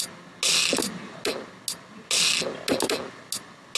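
A sampled drum pattern looping from the EXS24 sampler: a short, hissy snare-like hit about every 1.6 seconds, with sharp clicks between, and almost nothing in the deep bass.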